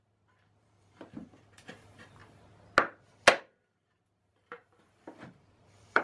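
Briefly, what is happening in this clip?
A wooden board struck down onto the pistons of a seized Ford flathead V8 block.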